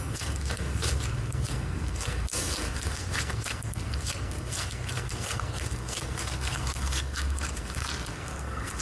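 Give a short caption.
Fluffy slime being squeezed, stretched and folded by hand, giving a steady run of small crackles and sticky pops.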